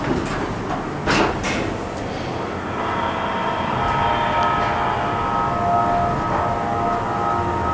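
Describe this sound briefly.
Hydraulic elevator in motion: the pump motor hums steadily, with a whine of several steady tones while the car travels.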